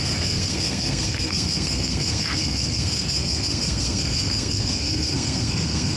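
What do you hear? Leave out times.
Insects shrilling in a steady, high-pitched chorus with a fine, rapid pulse, over a low rumble of wind on the microphone.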